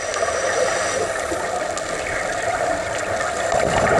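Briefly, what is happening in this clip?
Scuba diving heard underwater.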